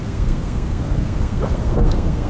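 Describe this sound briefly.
Steady rain with low rumbles of thunder that swell and fade several times.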